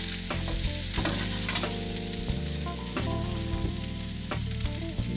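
Potato, carrot and broccoli strips sizzling as they stir-fry in a nonstick pan. A metal spoon stirring them scrapes and clicks against the pan every second or so.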